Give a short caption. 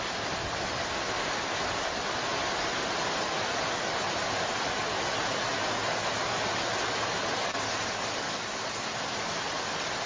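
Heavy rain pouring steadily, a dense, even hiss without breaks.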